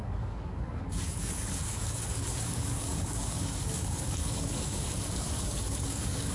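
Water spraying from a hose during a car wash: a steady hiss that switches on suddenly about a second in, over a low rumble.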